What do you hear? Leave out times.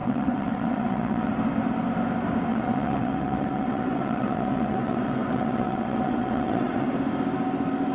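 Diesel shunting locomotive built by LEW Hennigsdorf, its engine running steadily as it rolls slowly out of the engine shed.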